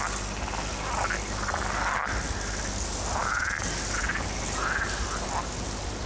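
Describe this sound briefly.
Waterfowl calling.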